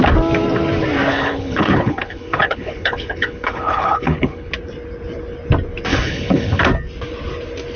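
Household handling noises: knocks, clicks and clatter of a bench-seat lid and items taken out of the storage box beneath it, with a brief fabric rustle about five and a half seconds in. A faint steady hum runs underneath.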